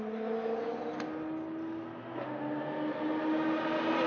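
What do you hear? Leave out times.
Oreca 07 LMP2's 4.2-litre naturally aspirated Gibson GK-428 V8 under hard acceleration, its pitch climbing steadily.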